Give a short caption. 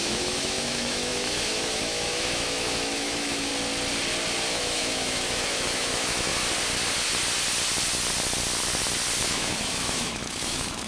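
Multi-engine modified pulling tractor at full throttle making a pull.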